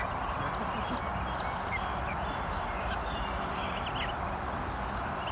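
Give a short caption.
Steady droning chorus of periodical cicadas, with scattered short high peeps from Muscovy ducklings and ducks.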